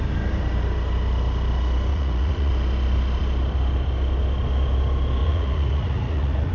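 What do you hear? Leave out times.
Honda Activa 125 scooter riding along in traffic: its single-cylinder engine running, with steady road and wind noise and a deep rumble throughout.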